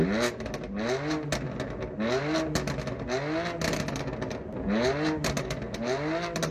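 BMW M4 (F82)'s twin-turbo straight-six being revved while the car stands still: about eight quick throttle blips, each rising and falling in pitch about a second apart, with the exhaust crackling and popping between them.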